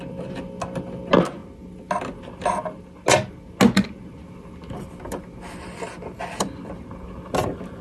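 AA5 tube radio's speaker humming steadily, broken by sharp, irregular crackles and pops, the loudest about one and three seconds in, with no station coming through: the sign of bad connections, which the owner puts down to a loose tube or heat-baked tube sockets.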